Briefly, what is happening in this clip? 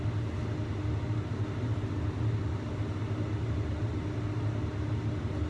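Gas stove burner running under a covered wok of steaming fish: a steady low rumble and hiss of flame and boiling water, with a faint even hum.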